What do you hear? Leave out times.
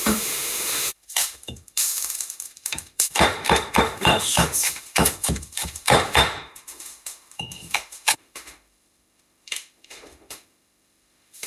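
Stone pestle pounding boiled eggplant in a stone mortar.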